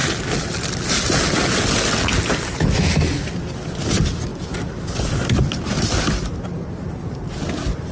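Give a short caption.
Black plastic trash bags rustling and crinkling as gloved hands rummage through them, with scattered knocks and scrapes of things being handled.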